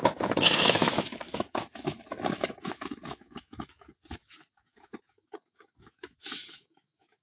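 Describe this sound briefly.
Domestic pigeons pecking food off a plastic mat.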